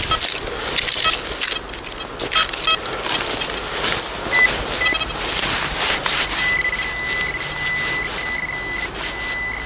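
Metal detector giving a few short beeps, then a steady high tone for about five and a half seconds that cuts off near the end, over scattered clicks and rustles.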